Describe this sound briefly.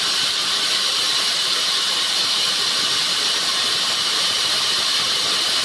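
Sawmill band saw running steadily: a loud, even machine noise with a constant hum and hiss that does not change.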